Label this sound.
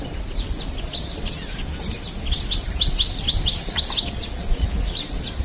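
bird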